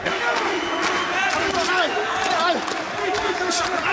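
Men's voices calling out around a boxing ring, with a few short thuds of gloves and feet on the canvas.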